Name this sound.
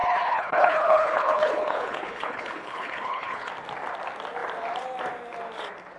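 applause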